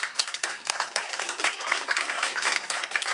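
A small group of people applauding: a dense patter of hand claps throughout, with voices mixed in.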